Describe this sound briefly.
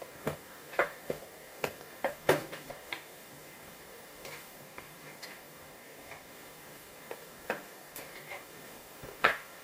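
A kitchen knife cutting through a block of cheese and knocking on a cutting board.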